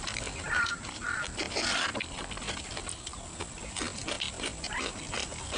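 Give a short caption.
Close-miked chewing and biting of grilled catfish and papaya salad eaten by hand: wet mouth clicks and smacks throughout.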